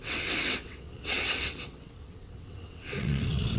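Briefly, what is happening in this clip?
Dog snoring as it dozes.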